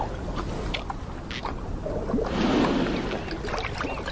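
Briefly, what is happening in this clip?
Hooves of a herd of Namib Desert horses clattering over hard desert ground.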